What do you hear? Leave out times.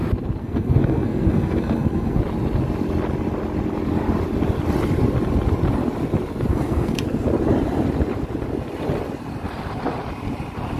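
Wind buffeting the microphone over a motorbike engine running steadily while riding along a road.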